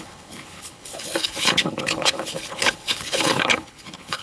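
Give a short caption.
Kitten pawing at a round cardboard ball-track toy: irregular scrapes, rubs and knocks of paws and the ball in the track.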